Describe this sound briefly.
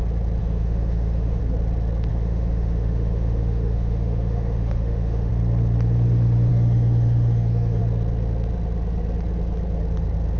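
Peterbilt 379 semi truck's diesel engine heard from inside the cab as the truck drives across the yard.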